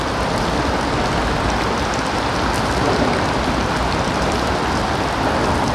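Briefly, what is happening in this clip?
Steady rain falling on the river's surface: an even hiss, with a few brief louder drops or splashes now and then.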